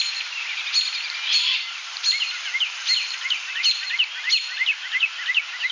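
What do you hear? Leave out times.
Small songbirds chirping over and over in quick, sharp notes, with short bursts of rapid trills mixed in.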